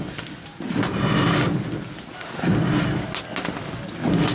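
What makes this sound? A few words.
wood fire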